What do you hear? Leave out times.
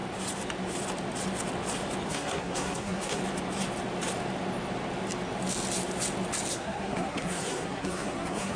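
Handling noise as a power cable is fed through the chair canvas: scattered light clicks and rustling of cable and plastic wrap, over a steady low hum.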